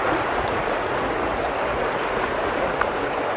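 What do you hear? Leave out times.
Steady running of river water over a shallow gravel bar.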